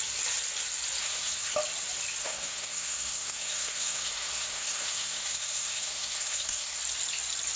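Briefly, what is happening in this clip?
Marinated chicken pieces frying in hot oil in a non-stick pan: a steady sizzle with scattered crackles and pops as pieces are laid in.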